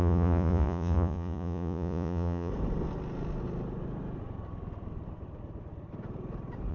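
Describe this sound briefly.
Motor scooter's engine running on a hill climb.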